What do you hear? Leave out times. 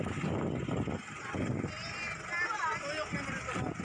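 Voices talking in snatches over the steady drone of an outrigger fishing boat's engine.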